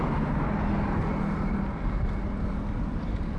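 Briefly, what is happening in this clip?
Wind and road noise on a road bike's handlebar-mounted camera while climbing.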